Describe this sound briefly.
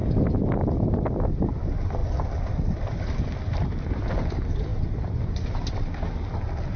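Wind buffeting the phone's microphone with a steady low rumble.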